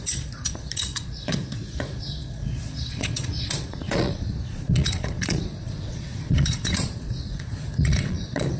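Sharp metallic clicks and knocks of a pipe wrench and brass fittings being handled on a chrome shower mixer body, coming in irregular clusters; the loudest clicks are about half a second in.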